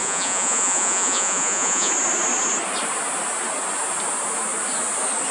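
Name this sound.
insects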